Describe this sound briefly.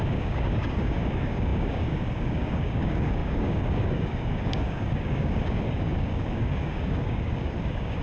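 Steady low rumble of wind buffeting a GoPro's microphone while riding a bicycle, mixed with the road noise of the tyres on asphalt.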